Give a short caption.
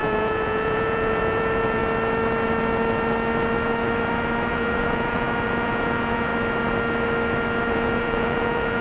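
Multistar Elite 2204 brushless motor spinning a 6x3 Gemfan propeller on a Wing Wing Z-84 flying wing in flight: a steady whine. Its pitch sags slightly.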